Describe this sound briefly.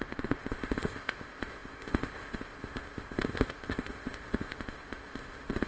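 Bicycle towed by a dog, rolling fast over a bumpy forest dirt trail: continuous tyre noise with frequent irregular rattles and knocks from the bike and its handlebar-mounted camera.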